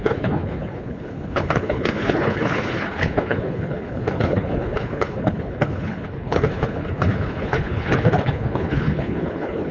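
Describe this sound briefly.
Many fireworks going off at once: a dense, irregular run of sharp bangs and crackles from bursting aerial shells and firecrackers over a constant low rumble of more distant explosions.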